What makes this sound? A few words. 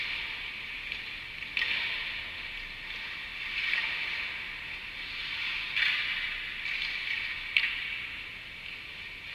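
ice skates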